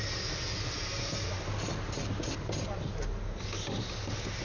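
A series of short, irregular scrapes and clicks from hand tools and car trim being handled in a car's interior, over a steady low hum.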